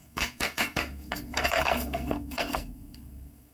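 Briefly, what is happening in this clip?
Small hard plastic toys handled by hand: scattered sharp clicks and light rustling.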